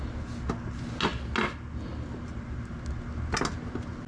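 Sharp clicks and knocks of hand tools being handled and set down on a table: two loud ones close together about a second in, a lighter one near the end, over a low steady hum.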